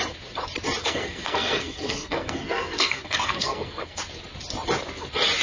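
Close-miked eating sounds: noodles in dark sauce slurped and chewed, with irregular wet smacks and sharp little clicks of the mouth.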